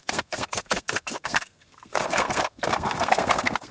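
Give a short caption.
Hand broom sweeping a floor: long runs of fast scratchy strokes, broken by pauses.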